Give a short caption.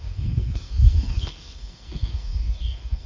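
Dull knocks and rustling of flat stones being set down and a person shifting about on a ground sheet.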